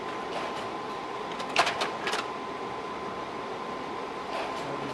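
Steady mechanical whirr with a thin constant high tone, broken by a few sharp clicks about two seconds in and once more near the end.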